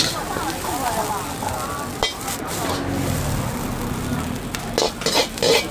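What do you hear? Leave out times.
Metal wok ladle scraping and clanking against a wok as fried rice is stirred and scooped out, with frying sizzle underneath.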